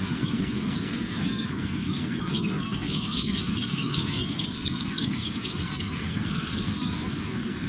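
Outdoor ambience: a steady low rumbling noise with faint, irregular high chirping scattered through the middle few seconds.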